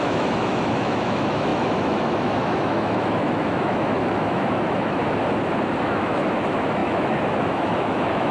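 A steady rush of wind on the camcorder microphone, mixed with the noise of surf breaking on the beach.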